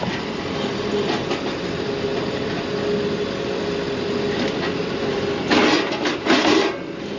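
Engine of a compact tracked loader running steadily, holding a log in its grapple. Near the end, two short, rough scraping knocks are heard over it.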